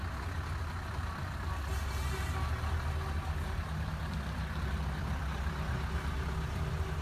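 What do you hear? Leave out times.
A convoy of heavy diesel lorries driving slowly past, their engines rumbling steadily.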